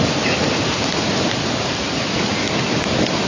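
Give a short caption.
Wood fire burning under a clay pot: a steady hiss with frequent sharp crackles and pops from the burning sticks.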